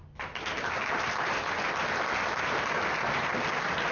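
Audience applauding. The clapping starts about half a second in and goes on at a steady level.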